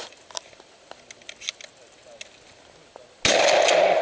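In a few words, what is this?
shotgun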